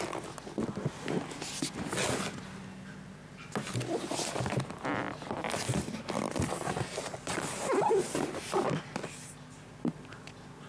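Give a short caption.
Cardboard box being handled and opened by hand: irregular rustling, scraping and tapping of cardboard.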